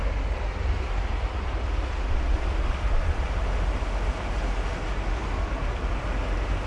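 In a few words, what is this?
water noise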